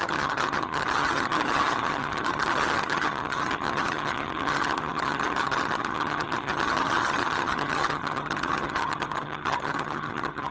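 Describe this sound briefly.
Mountain bike rolling fast over a stony gravel track, heard through a bike- or rider-mounted camera: a loud, steady rush of tyre and wind noise with constant small knocks and rattles from the rough surface.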